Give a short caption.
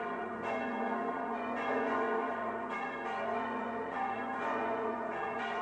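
Church bells pealing.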